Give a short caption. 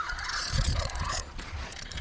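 Spinning reel being cranked to reel in line.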